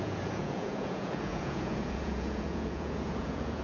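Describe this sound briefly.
Vehicle engines and traffic, with a steady low engine hum, changing abruptly several times.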